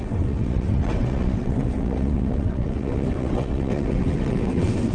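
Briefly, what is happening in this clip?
Train running on the rails, heard from on board beside the open side of the train: a steady loud rolling rumble of wheels on track, with irregular sharp clicks and clacks of the wheels over rail joints.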